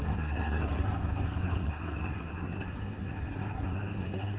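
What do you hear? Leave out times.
A boat's diesel engine idling steadily, a constant low hum with a few fixed tones above it.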